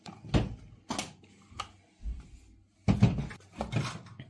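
Knocks and clunks of a UDT UCS-45S chainsaw being handled on a table, its plastic and metal body bumping, with a heavier cluster of thuds a little after three seconds as the saw is set down.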